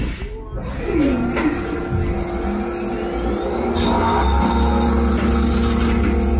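Haas CL-1 CNC lathe running a cycle on brass bar stock: the spindle spins up with a rising whine, runs steadily while coolant sprays with a hiss and the tool turns the bar, then winds down near the end. A brief clunk comes about a second in as the tooling moves into place.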